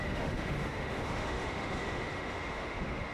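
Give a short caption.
Motorcycle engine running on the move, with road and wind noise and a steady high whine.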